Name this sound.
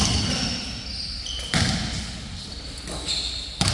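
basketball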